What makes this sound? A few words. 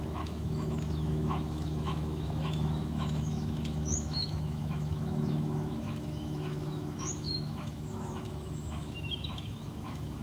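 horse hooves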